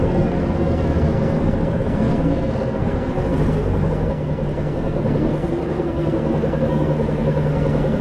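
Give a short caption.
Isuzu 2PG-LV290N3 city bus running, its four-cylinder diesel engine heard on board.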